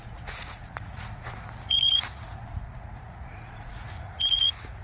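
Jumper T18 Pro radio transmitter giving a short, high three-pulse beep twice, about two and a half seconds apart, over footsteps and handling noise.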